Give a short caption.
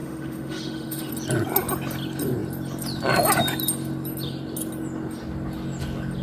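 Dogs play-wrestling.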